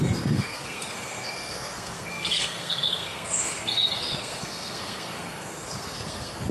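Small birds chirping and trilling over steady outdoor background noise. A spade digging into soil makes a loud crunching scrape in the first half-second and a short one again near the end.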